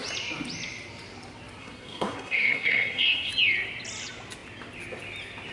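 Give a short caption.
Birds chirping in bursts of short, high calls.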